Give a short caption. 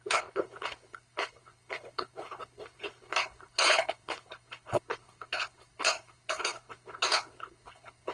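Close-up eating sounds: a mouthful of grilled pork belly being chewed, with irregular wet smacks and crunches, some louder than others. A steady low hum runs underneath.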